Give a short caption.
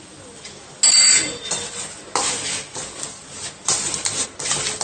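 Mashed-potato stuffing being mixed by hand in a ceramic bowl.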